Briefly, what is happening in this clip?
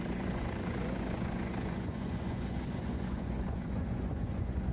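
Helicopter engine and rotor running steadily: a loud, continuous drone with several held tones.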